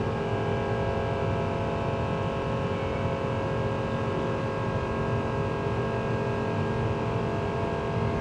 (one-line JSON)
{"title": "köln, neumarkt, u-bahn - workers cleaning stairs", "date": "2011-04-10 23:35:00", "description": "köln neumarkt, u-bahn, subway passage, sunday night, workers cleaning stairway with high pressure cleaner", "latitude": "50.94", "longitude": "6.95", "altitude": "58", "timezone": "Europe/Berlin"}